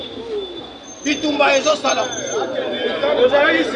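A man's voice speaking to a gathered crowd. It drops to a quieter stretch just after the start and comes back strongly about a second in.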